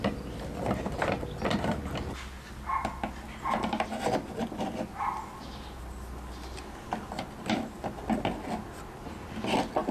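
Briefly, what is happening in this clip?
Model doors being pushed and snapped into a model goods shed's doorways by hand: irregular small clicks, knocks and scraping.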